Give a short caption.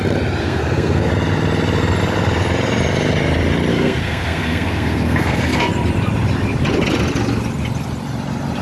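Diesel engine of a loaded log truck running as the truck drives close past and on toward a roundabout.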